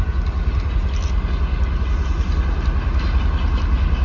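Diesel locomotive engine running steadily in the distance, with a constant low drone.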